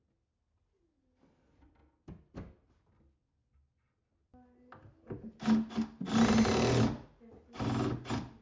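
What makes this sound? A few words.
cordless driver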